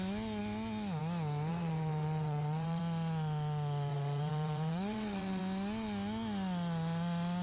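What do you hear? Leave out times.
Two-stroke chainsaw cutting through dead oak.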